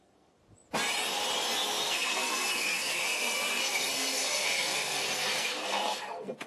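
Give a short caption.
Power saw cutting through a thick sheet of MDF.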